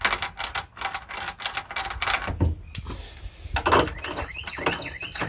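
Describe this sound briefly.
Ratchet wrench clicking in quick runs as the fuel tank's mounting bolts are driven in and tightened, with a few metal knocks.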